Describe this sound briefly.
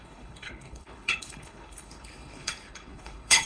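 Cutlery and dishes clinking: a handful of separate light taps and clinks.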